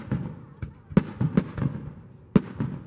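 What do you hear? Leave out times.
Aerial firework shells bursting overhead.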